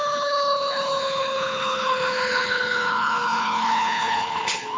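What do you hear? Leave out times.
Fire truck sirens. First a siren's pitch falling slowly as it winds down, with short high beeps in small runs over it.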